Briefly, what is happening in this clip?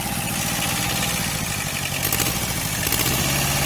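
Kubota Z751 two-cylinder diesel engine of a compact tractor running.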